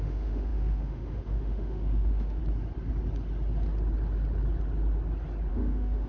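Steady low rumble of a moving passenger ferry, with wind buffeting the microphone.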